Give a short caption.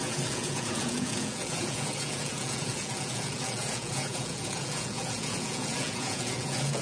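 Stick arc welding on a steel air compressor tank.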